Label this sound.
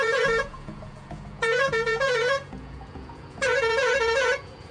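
vehicle horn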